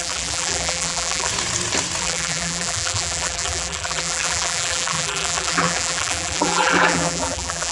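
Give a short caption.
Spaghetti, shredded chicken and vegetables sizzling in a hot non-stick wok while being tossed and stirred with a spatula.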